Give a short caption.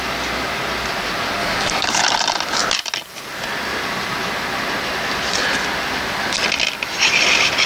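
Plastic DVD keep case being handled and opened.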